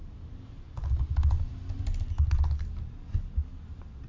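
Typing on a computer keyboard: a short run of keystrokes starting about a second in.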